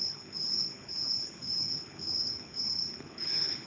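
Cricket chirping in a steady rhythm of short high-pitched pulses, about two a second.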